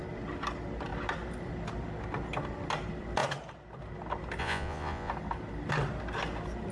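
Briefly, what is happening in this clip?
Scattered sharp clicks and knocks, a few much louder than the rest, over a steady low hum with a faint high whine.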